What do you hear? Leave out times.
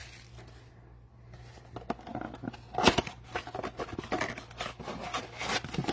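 A cardboard trading-card box being opened by hand and its foil card packs pulled out: crinkling and rustling with scattered sharp taps and clicks from the cardboard.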